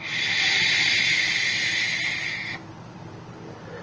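Someone taking a vape on a sub-ohm tank: a steady airy hiss that lasts about two and a half seconds, then stops.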